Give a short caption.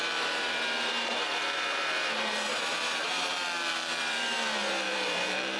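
High-revving sport motorcycle engine heard from on the bike at racing speed.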